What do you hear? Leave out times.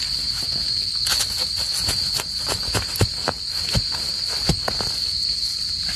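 A steady, high-pitched chorus of crickets and other night insects, with scattered crackles, snaps and rustles of steps and hands in dry leaf litter; a few sharper snaps stand out.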